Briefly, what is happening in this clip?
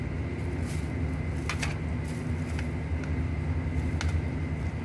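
A few sharp clicks as a screwdriver works a screw out of a car side mirror's plastic housing, over a steady low mechanical hum.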